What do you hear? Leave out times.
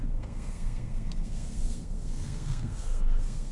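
Cabin sound of a 2018 Chevrolet Suburban's 5.3-litre V8 driving slowly: a steady low rumble with a deeper engine hum that swells and fades a few times.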